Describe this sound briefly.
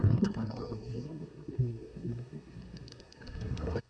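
A few sharp knocks.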